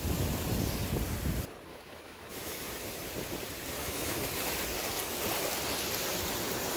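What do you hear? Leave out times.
Sea waves breaking and washing over a rocky shore, a steady rushing noise.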